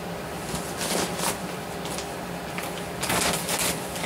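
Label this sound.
plastic bag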